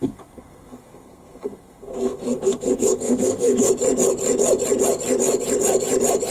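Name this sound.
hacksaw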